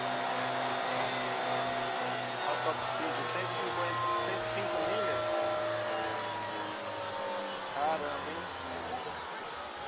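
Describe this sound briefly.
Traxxas XO-1 electric RC supercar running on a dynamometer.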